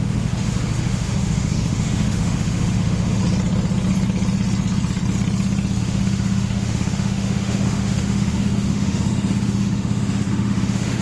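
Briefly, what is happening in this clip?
Car engine and road noise heard from inside the cabin while driving slowly: a steady low drone.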